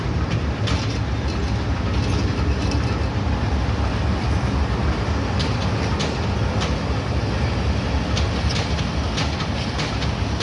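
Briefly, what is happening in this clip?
Pakistan Railways GEU-40 diesel-electric locomotive departing.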